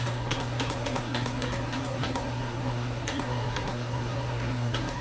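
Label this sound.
keyboard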